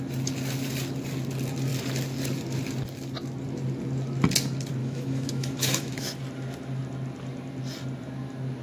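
Small handling sounds of drinking from an aluminium soda can and eating from a foam takeout box. There is a sharp knock about four and a half seconds in as the can is set down, then crackling and scraping of tortilla chips and a plastic fork, over a steady low hum.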